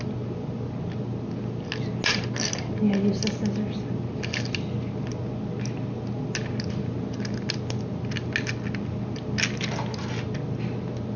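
Hands handling and unwrapping a small blind-bag package: scattered clicks and crinkles of the wrapping, with one sharp, loud click about two seconds in.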